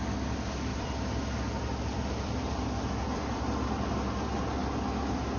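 Engine-driven paddy thresher running steadily at working speed, threshing rice: a continuous machine drone.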